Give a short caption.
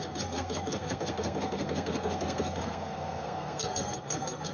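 Metal lathe cutting steel, the tool bit peeling off curled chips.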